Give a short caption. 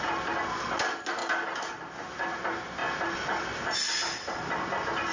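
Metal-cutting machinery running in a factory, a dense steady clatter with sharp metallic knocks as metal channel stock is fed through.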